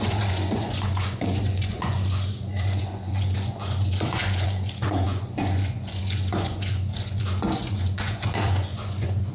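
Wooden spoon stirring a thick shredded-chicken filling in a stainless steel saucepan, with irregular scrapes and light knocks of the spoon against the pot. A steady low hum runs underneath.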